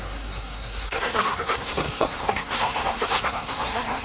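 A Rottweiler panting, faint and close, beginning about a second in.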